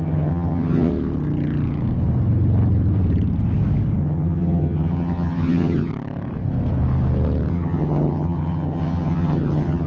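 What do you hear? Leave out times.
A long stream of motorcycles riding past one after another, Harley-Davidson V-twin cruisers and touring bikes among them, their engines rumbling loudly. The sound swells and falls in pitch as each group passes, with a few brief dips between groups.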